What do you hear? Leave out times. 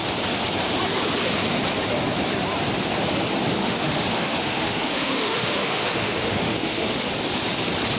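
Surf: small waves breaking and washing over the shallows in a steady, even wash of noise.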